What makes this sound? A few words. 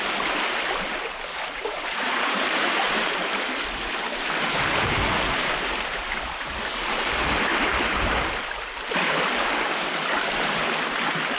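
boat wake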